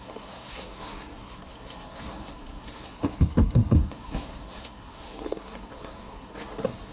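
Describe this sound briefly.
Baseball trading cards and packs being handled at a table: light rustling and small ticks.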